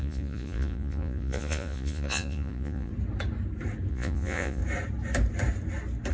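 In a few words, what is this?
spatula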